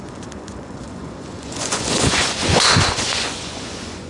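Wilson D9 driver swung and striking a golf ball: a rush of noise builds for about a second, then a single sharp crack of impact near three seconds in, the loudest sound, fading quickly.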